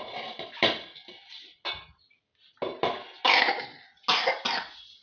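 A person coughing in a run of short bursts, the loudest about half a second in and about three seconds in.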